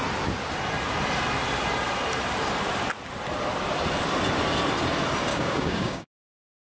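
City street traffic noise: a steady wash of passing cars and street hum, with a brief dip about two and a half seconds in, cutting off to silence about five and a half seconds in.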